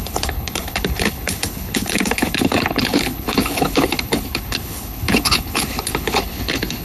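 Puppies and a young dog eating canned wet food off plastic bags: irregular wet chewing and smacking mixed with crinkling of the plastic, many quick clicks and crackles.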